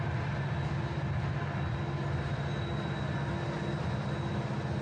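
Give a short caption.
Loaded coal train's hopper cars rolling around a curve: a steady low rumble of wheels on rail, with thin, high-pitched wheel squeal on the curve.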